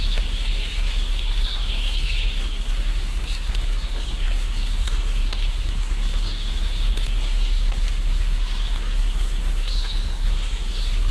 Morasko Nature Reserve, beaver pond - metal plate
(binaural) standing on a short, rickety pier extending into the pond. thick raindrops splash on the water surface. every once in a while a raindrop hits an information post on the right.